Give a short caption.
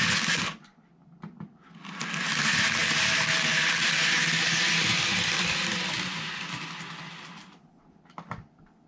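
N-gauge model of a JR 103 series commuter train running along the layout track: a steady whir of its small motor and wheels on the rails, louder as the cars pass close.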